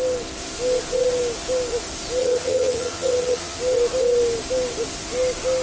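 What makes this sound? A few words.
animal calls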